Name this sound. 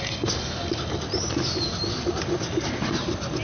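eraser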